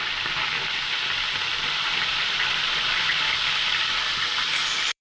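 Oil sizzling steadily around whole fish frying in an aluminium pan. The sizzle cuts out abruptly for a moment near the end and comes back a little quieter.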